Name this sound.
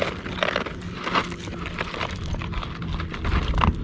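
rustling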